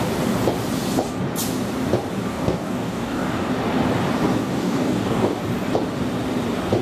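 Stainless-steel KRL electric commuter train rolling slowly past, its wheels clacking over rail joints in pairs about every second under a steady hum.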